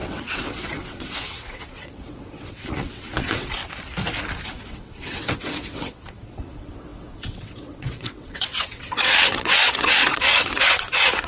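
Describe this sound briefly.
A tissue rubbed and wiped across a wet, fogged mirror glass in soft rubbing strokes.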